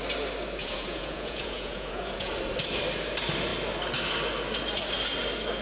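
Iron weight plates clanking against a steel barbell sleeve as loaders change the weight on a bench press bar: a string of sharp metallic knocks, several of them ringing briefly.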